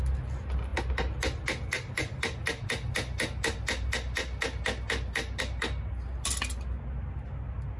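A hammer tapping on the scooter's steel front fork, about twenty quick, even metallic taps at roughly four a second, then one more tap a moment later. The taps seat a fork tube in its clamp.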